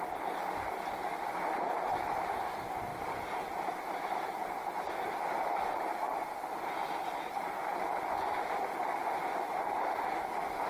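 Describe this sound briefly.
Steady rolling noise of a Northrock XC00 fat bike's wide tires on snow, mixed with wind on the microphone, with a couple of sharp knocks from bumps.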